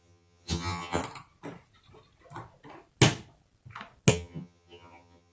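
Plastic K'nex connectors and rods clicking and snapping together by hand: a string of sharp separate clicks, the loudest two about three and four seconds in.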